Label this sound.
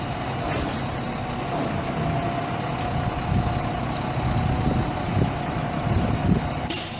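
truck engine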